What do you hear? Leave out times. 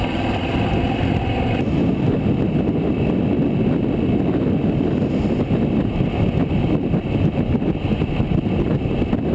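Motorcycle engine running at steady cruising speed, heard from a camera on the moving bike, with constant wind rush over the microphone.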